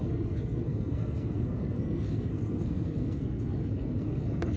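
Steady low cabin roar of a four-engine Airbus A340 in flight on approach, the engines and rushing airflow heard from a window seat, with a brief click near the end.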